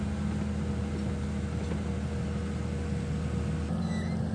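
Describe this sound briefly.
Vehicle engine running steadily at a constant pitch.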